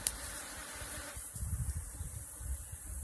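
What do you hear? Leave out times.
Honeybees buzzing as they fly around the entrance of a swarm bait hive.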